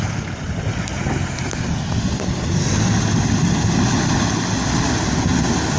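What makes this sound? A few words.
wind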